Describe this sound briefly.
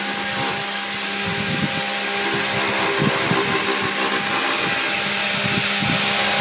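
Robomow RS630 robotic lawn mower running on grass: a steady electric hum from its motors.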